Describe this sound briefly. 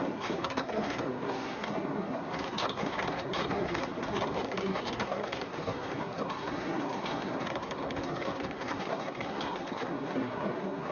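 Mechanical punch presses running on a tinplate can line, with a dense, continuous metal clatter and many sharp knocks throughout.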